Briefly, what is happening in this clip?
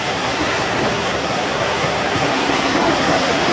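Ocean surf washing onto a beach.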